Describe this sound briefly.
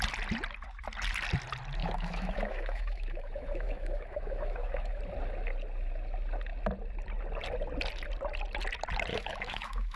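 Sea water splashing and rushing around a camera dipped at and under the surface beside a boat's hull.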